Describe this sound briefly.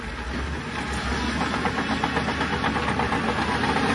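Diesel engine of heavy earthmoving machinery running steadily under work load, its note rising and falling, with a few sharp metallic clanks.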